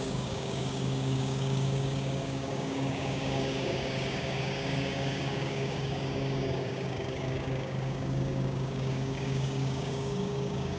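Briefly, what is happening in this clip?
Lawn mower's small petrol engine running at a steady speed while mowing.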